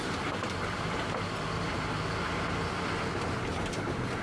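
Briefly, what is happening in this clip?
Engine of a six-wheel propane bobtail tanker truck running steadily at low speed, heard inside the cab.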